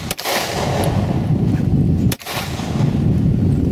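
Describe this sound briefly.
Handgun shots, among them a 9mm H&K USP, about five or six sharp cracks fired at an uneven pace, with a steady low rumble between them.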